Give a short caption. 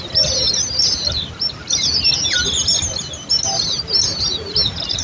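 Tailorbird nestlings begging.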